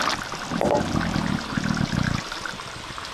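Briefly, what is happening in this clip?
Chicken curry boiling in a pan.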